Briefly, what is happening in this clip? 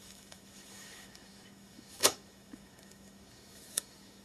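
Hands handling a pierced porcelain basket.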